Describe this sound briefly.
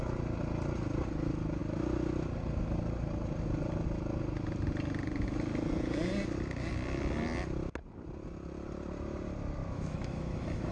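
Dirt bike engine running while riding a rough trail, its note rising and falling with the throttle.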